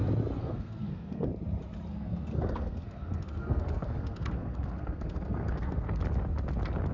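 Wind buffeting the microphone of a vehicle moving alongside, over the low steady hum of its engine, with scattered short knocks and clatter throughout.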